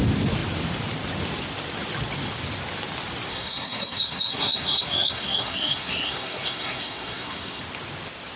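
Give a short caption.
Rain hissing steadily.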